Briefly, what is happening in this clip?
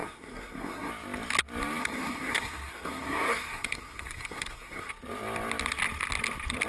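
KTM dirt bike engine revving up and down over and over as it is ridden hard around a dirt track. It is heard from a helmet camera, with wind buffeting the microphone and frequent knocks from the bumps.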